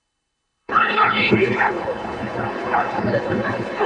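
A second of dead silence, then high-pitched voices shouting and calling out, the first a sharp cry that glides up and down, followed by shorter calls and chatter.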